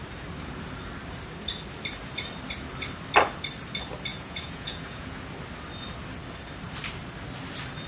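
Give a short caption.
Steady high-pitched chirring of night insects, with about seven sharp knocks and clicks scattered through it.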